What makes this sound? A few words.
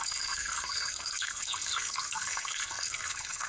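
water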